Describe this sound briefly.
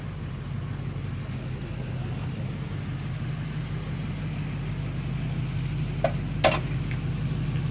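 Tow truck's engine idling steadily, growing louder as it is approached.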